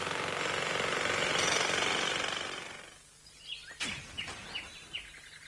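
Electric hand planer running against a log, then winding down and going quiet about three seconds in. After it, birds chirp and there are a couple of sharp knocks.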